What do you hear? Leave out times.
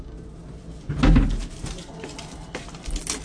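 Foil trading-card pack wrappers crinkling and cards being handled.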